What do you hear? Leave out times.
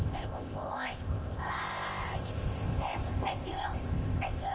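A high-pitched voice singing, with long held notes and gliding phrases, over a steady low rumble.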